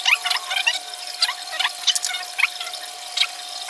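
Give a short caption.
Quick, light clicks and ticks of a small hex key and metal fork parts being handled during suspension-fork reassembly.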